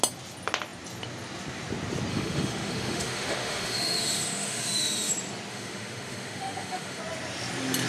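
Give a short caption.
Ball-peen hammer tapping a bent steel ABS sensor ring from a Yamaha NMAX against a steel block to straighten it.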